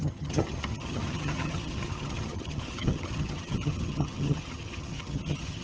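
Wind buffeting the microphone of a camera mounted on a mountain bike riding down a dirt trail, with irregular low thumps as the bike rolls over the bumps.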